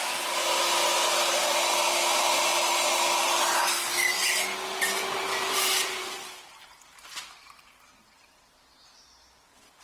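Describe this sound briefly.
Rattling and knocking of a Metabo ASR 25 L SC wet/dry vacuum being rolled on its castors over an uneven floor.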